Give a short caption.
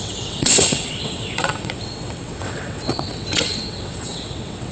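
Firewood being prepared by hand: a series of sharp wooden cracks and knocks at irregular intervals, about a dozen in all.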